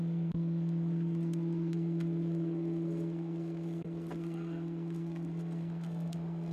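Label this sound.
motorboat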